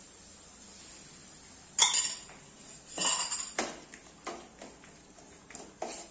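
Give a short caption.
Wooden spatula stirring in an aluminium kadai, scraping and knocking against the pan in irregular strokes.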